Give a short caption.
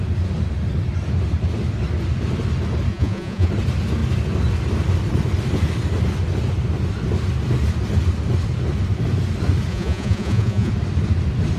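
Norfolk Southern freight train of covered hopper cars rolling past, its steel wheels on the rails making a steady low rumble.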